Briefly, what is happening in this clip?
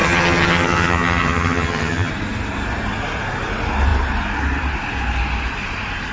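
Road traffic on a wet road.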